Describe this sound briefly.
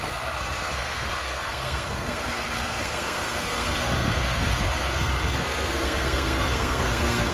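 New Holland TT75 tractor's diesel engine running steadily under load as it pulls a three-disc plough through dry ground.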